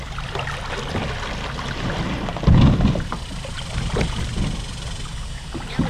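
Small lake waves lapping and slapping against a kayak's hull over a low rumble, with a heavier low thump about two and a half seconds in.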